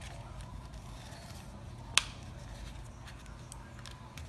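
A sheet of origami paper being folded diagonally and creased by hand: faint rustles and light ticks, with one sharp click a little over one and a half seconds in.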